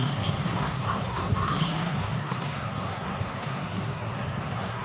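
Outdoor ambience with faint bird calls: a few short chirps between one and two seconds in, over a steady low hum.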